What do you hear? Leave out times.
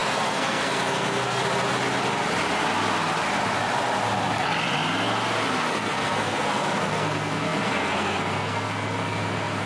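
Rebuilt 350 Chevy small-block V8 in a 1935 Studebaker Dictator coupe idling through its 2-inch aluminum exhaust. The throttle is blipped several times, so the revs rise and fall back to idle.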